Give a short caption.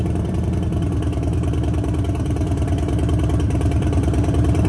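Harley-Davidson Milwaukee-Eight 107 V-twin on a cold start, running through a Bassani Road Rage 2-into-1 short megaphone whose baffle has had its fibreglass wrap removed.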